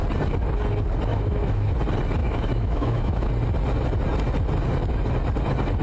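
Steady road and wind noise inside a car cruising at about 130 km/h, picked up by a windscreen-mounted dashcam: an even rumble of tyres and engine with a hiss over it, no sudden sounds.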